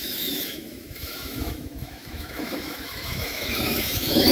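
HSP Savagery RC monster truck running across a lawn, its motor and tyres loudest in a brief surge near the end.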